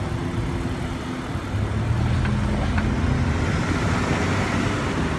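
Road traffic: cars driving over the railroad crossing. It gets louder from about one and a half seconds in as cars pass close by.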